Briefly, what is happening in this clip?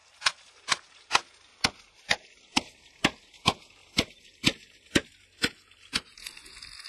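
Stone pestle pounding red chilies and garlic in a stone mortar.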